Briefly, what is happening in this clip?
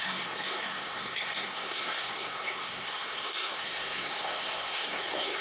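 Bathroom tap running into a ceramic sink as soapy hands are rinsed under the stream, with small splashes throughout.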